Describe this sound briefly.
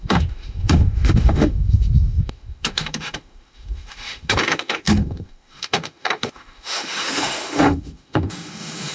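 Pine tongue-and-groove boards and plastic-handled quick-release bar clamps being handled and fitted: a series of knocks and clicks, some in quick clusters.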